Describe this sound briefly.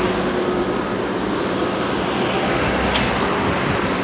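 Diesel engines of construction machinery running with a steady hum, mixed with the noise of traffic, which swells several times as vehicles pass.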